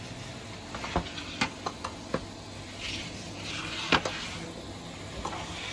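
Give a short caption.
Metal baklava trays and a long wooden oven peel knocking and scraping at a bakery oven: a handful of sharp knocks.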